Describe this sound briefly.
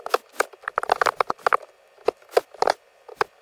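Computer keyboard typing: quick, irregular runs of key clicks as code is entered.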